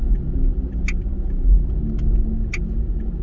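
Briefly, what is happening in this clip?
Car driving along a city street: a steady low rumble of engine and tyres.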